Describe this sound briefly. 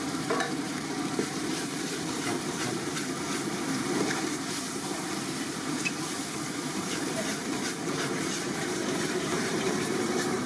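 Masala for a fish curry (chilli powder and onion paste in oil) frying and sizzling in a large aluminium pot, with a spoon stirring and now and then knocking against the pot's side.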